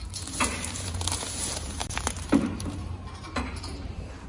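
A few light metal knocks and rattles from a galvanized steel sheep combi clamp as its frame and checker-plate floor step are handled and shifted by hand, with some rustling in between.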